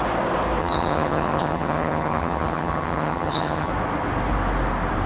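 Outdoor neighbourhood ambience: a steady wash of distant traffic with a low rumble that swells a little in the middle, and a few short, high bird chirps.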